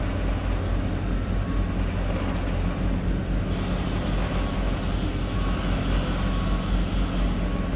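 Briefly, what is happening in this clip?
Walk-in cooler's refrigeration unit running steadily: a constant rush of fan air over a low hum, as the box cools down again.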